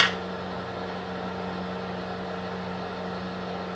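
A steady machine hum with a low tone, and one short click just after the start.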